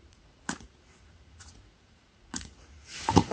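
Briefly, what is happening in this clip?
Fingers pressing and pulling a lump of slime.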